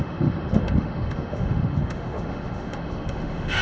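A person drinking water through a straw from a large tumbler, with a few light clicks as the cup is handled. Behind it is a low, uneven outdoor rumble coming in through an open car window.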